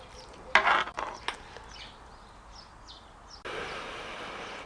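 A short, loud eating sound about a second in, with small birds chirping faintly in the background. Near the end a steady hiss starts and stops abruptly, lasting just over a second.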